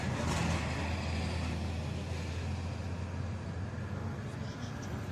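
A road vehicle passing close by, its engine and tyre rumble loudest about half a second in and slowly fading as it moves away.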